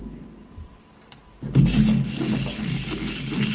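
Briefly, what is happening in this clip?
Metal type plate rubbed back and forth on abrasive paper over a flat steel block.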